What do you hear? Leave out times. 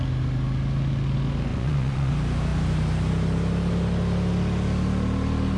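Polaris Sportsman Highlifter ATV engine running under way, its pitch rising and falling several times as the throttle changes.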